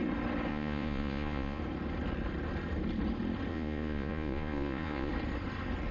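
Dirt bike engine revving up and falling back again and again as it is ridden hard around a motocross track.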